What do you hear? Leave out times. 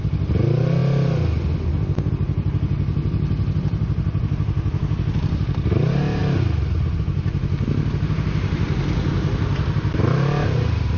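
Sport motorcycle engine pulling through slow traffic.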